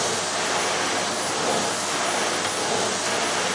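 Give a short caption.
Wellco CV16 1000-watt tub vacuum cleaner running at full suction with a steady high whine, its floor nozzle pushed back and forth over carpet as it sucks up paper scraps and dust.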